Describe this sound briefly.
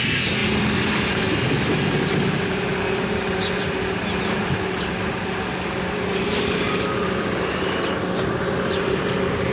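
Cable caterpillar haul-off machine running with a steady mechanical hum.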